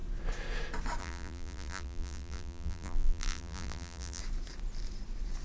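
Microfiber cloth rubbing and rustling as small pocket-knife parts are wiped dry after an alcohol cleaning, with a few light clicks from small metal parts being handled.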